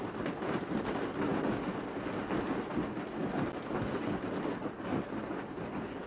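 Steady rain pattering, with many small drop ticks close by.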